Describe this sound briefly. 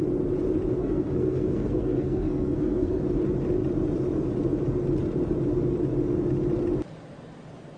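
Steady road and engine drone of a car driving on a snow-covered highway, heard from inside the moving car: a low rumble with a steady hum.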